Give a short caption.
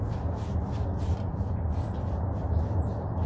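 Foam paint brush dabbing and stroking white paint onto a wooden fence board.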